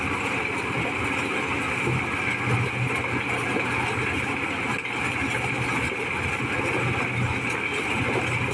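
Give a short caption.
Mobile corn sheller running steadily under load, its engine and threshing drum going as whole unhusked cobs are fed through and shelled kernels stream out of the chutes.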